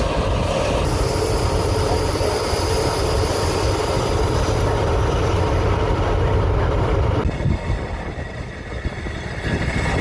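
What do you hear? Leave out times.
Diesel-electric locomotive running close by.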